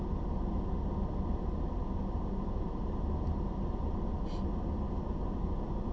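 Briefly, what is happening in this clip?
Steady low rumble inside the cabin of a car standing at a junction with its engine idling.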